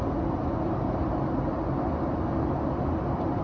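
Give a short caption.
Steady cabin noise inside a Boeing 737-800 airliner in flight: a constant low rumble of airflow and its CFM56-7B jet engines.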